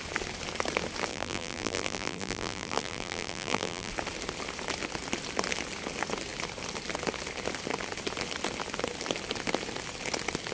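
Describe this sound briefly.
Steady rain: a dense patter of drops striking a surface.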